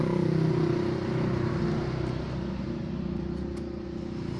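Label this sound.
engine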